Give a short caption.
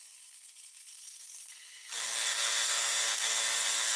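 Handheld plasma cutter's arc hissing steadily as the torch is run fast at full power through aluminium tread plate, with a few thin steady whines over the hiss and some small clicks.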